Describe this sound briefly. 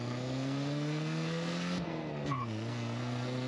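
Exhaust of a 1974 Toyota Celica ST's carbureted 2-litre 18R-C four-cylinder, heard at the tailpipe under hard acceleration.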